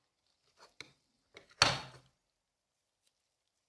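Metal spoons knocking as Nutella is scooped from a terracotta bowl onto dough: a few faint clicks about a second in, then one sharper knock near the two-second mark.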